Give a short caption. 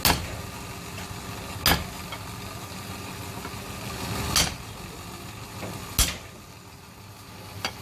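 Hand hammer striking steel.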